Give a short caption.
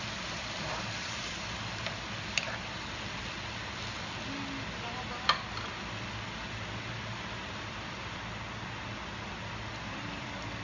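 Coconut milk sizzling in a hot frying pan over fried smoked fish and aromatics while it is stirred with a spatula.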